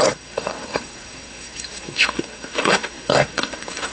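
Clear plastic shrink-wrap being torn and peeled off a trading-card blaster box: a few short crackling rips and crinkles with quiet gaps between them.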